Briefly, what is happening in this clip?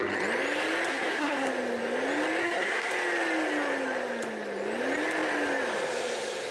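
Nutribullet bullet blender set onto its base with a couple of clicks.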